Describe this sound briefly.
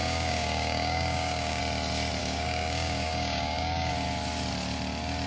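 The two-stroke engine of a 328 backpack brush cutter runs steadily at high speed, its pitch wavering slightly as the metal blade swings through long grass.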